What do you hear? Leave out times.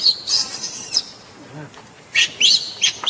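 Short, high-pitched chirping calls in scattered clusters, some sweeping upward in pitch.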